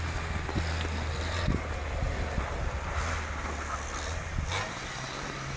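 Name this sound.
car engine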